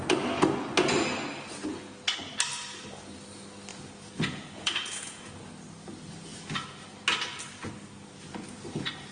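Irregular sharp metallic clicks and clunks of a long torque wrench turning the bolts of a steel torque plate on a Subaru EJ25 aluminium engine block, with a faint steady machine hum beneath.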